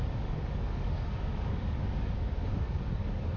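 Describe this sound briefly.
A car driving along a street: steady road and wind noise over a low rumble, with no marked changes.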